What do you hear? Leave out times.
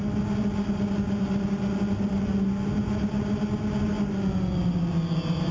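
DJI Phantom quadcopter's motors and propellers buzzing steadily with a constant hum, heard from the onboard camera.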